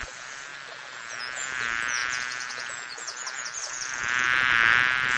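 Honeybee buzzing: a steady, high buzz that swells twice, about one and a half seconds in and more strongly about four and a half seconds in.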